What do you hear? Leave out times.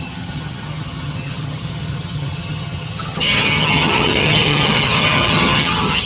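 A CNC dual-head Low-E coating deletion machine hums steadily.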